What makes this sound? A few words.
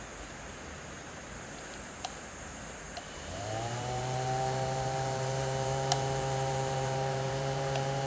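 fan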